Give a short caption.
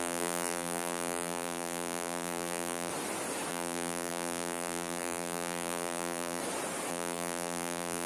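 Shallow, rocky river flowing steadily over stones: an even, unbroken water rush.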